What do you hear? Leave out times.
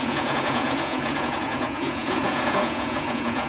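3D printer printing: its stepper motors whine in short tones that come and go as the print head moves back and forth, over the steady whir of the print head's cooling fan.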